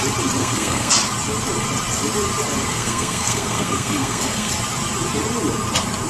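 Steady background noise with faint voices and a few sharp clicks, the loudest about half a second in.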